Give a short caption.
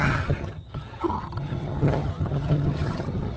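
A plastic kayak bumping and scraping against a fallen log.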